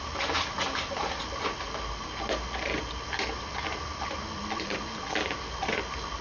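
Dog with its head down at the floor making irregular wet clicks and smacks with its mouth, a few a second, chewing or licking; they die away about five and a half seconds in.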